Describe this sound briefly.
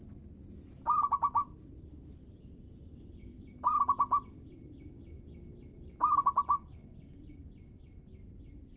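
Zebra dove (perkutut) calling.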